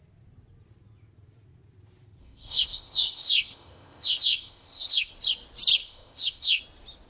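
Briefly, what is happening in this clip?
A bird chirping: about a dozen short, quick calls, each sweeping down in pitch, over a faint hiss.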